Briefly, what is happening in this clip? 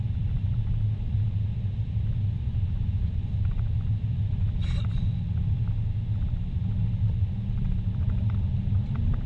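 Steady low rumble of a car's engine and tyres at highway speed, heard from inside the cabin.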